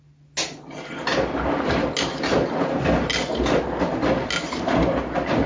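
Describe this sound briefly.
Whirlpool FreshCare+ front-loading washing machine turning its drum in a wash phase: wet laundry and water slosh and tumble with small knocks.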